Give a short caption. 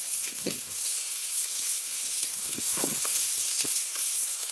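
Thin burger patties sizzling on a hot grill: a steady hiss flecked with fine pops, with a few soft low thumps.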